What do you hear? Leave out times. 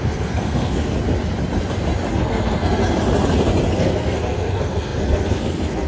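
Freight cars of a long train rolling past: a steady rumble with clickety-clack of steel wheels over the rail joints.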